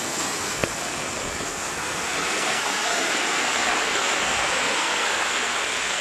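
Steady rushing of falling water from a waterfall or cascade into a rock pool, an even hiss that swells slightly about two seconds in.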